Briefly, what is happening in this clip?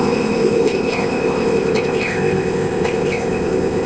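Steady mechanical hum made of several held tones.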